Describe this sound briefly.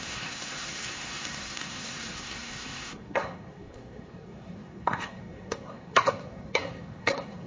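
Lettuce and cherry tomatoes sizzling in a frying pan with mayonnaise as they are stir-fried with a wooden spatula.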